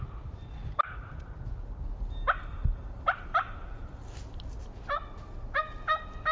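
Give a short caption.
Wild turkey calling: a few sharp single notes.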